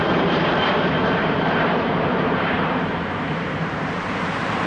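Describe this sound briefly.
Boeing 747-400F freighter's four jet engines at takeoff power as it climbs out overhead.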